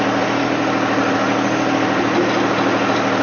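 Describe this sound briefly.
John Deere 1025R compact tractor's three-cylinder diesel engine running at a steady speed.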